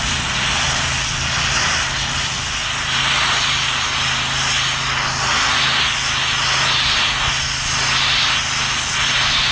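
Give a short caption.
Multiplaz 3500 plasma torch running with a steady, loud, jet-like hiss as it heats a cast-iron casting for brazing with brass rod, over a low steady hum.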